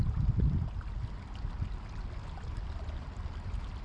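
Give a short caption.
Shallow river running over stones: a steady rush and trickle of water.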